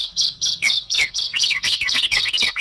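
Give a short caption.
Ciblek (bar-winged prinia) and trucukan (yellow-vented bulbul) songs layered together.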